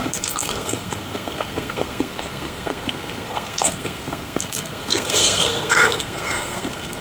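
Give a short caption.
Mukbang eating sounds: a person biting and chewing spicy instant noodles and a crisp fried dumpling. Short sharp crunches and smacks come at uneven intervals between quieter chewing.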